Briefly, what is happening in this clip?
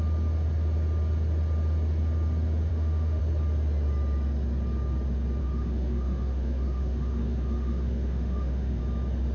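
Cabin noise inside a CRJ-550 regional jet in flight: a loud, steady drone of airflow and the jet's two rear-mounted GE CF34 turbofans, with a faint steady whine on top.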